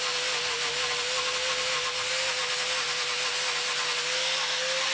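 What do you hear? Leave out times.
Angle grinder with a flap disc running at a steady whine, sanding down a block of wood.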